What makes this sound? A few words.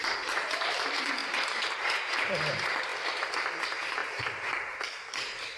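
applause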